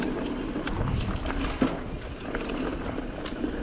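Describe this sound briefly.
Mountain bike riding fast down a dirt singletrack: tyres rolling and crunching over the trail, and the bike rattling and knocking over bumps.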